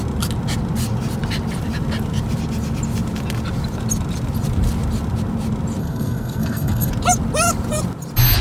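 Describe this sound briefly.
German Shepherd puppy whining and whimpering in short high-pitched cries, over the steady low rumble of a car on the road.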